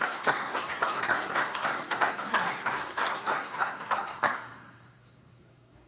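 Audience applauding: many hands clapping densely, dying away about four and a half seconds in.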